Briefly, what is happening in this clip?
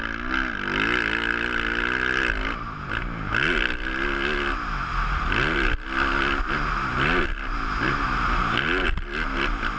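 Motocross dirt bike engine heard onboard, revving up and dropping back again and again as the rider accelerates and backs off, with wind rush and scattered knocks and clatter from the bike over rough ground.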